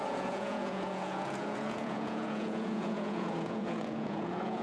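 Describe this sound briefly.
A pack of rallycross Supercars racing through a bend together, several engines at high revs overlapping, their notes wavering and shifting in pitch as the drivers lift and accelerate.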